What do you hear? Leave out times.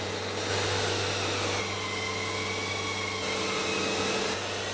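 Stahl KD78-4KTL paper folding machine running: a steady mechanical whir and hiss with a constant low hum.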